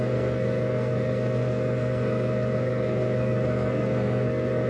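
Steady, loud mechanical hum of a running motor: a low drone with overtones that does not change.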